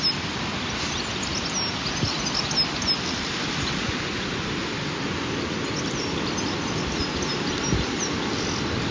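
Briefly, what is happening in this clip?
Dense, steady crackling and scratching picked up by a piezo contact microphone in a dung pat, with a few sharper clicks: the vibrations of dung beetles and other soil insects moving and feeding inside the dung.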